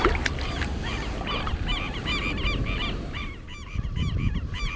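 A flock of birds calling: many short rising-and-falling calls, about three or four a second, from several birds at once, with a low wind rumble on the microphone underneath.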